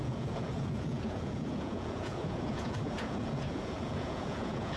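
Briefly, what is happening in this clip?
750 mm narrow-gauge steam train on the move: a steady rumble of wheels on rails.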